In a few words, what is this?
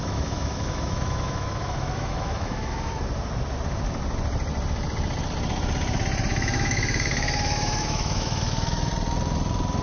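tractor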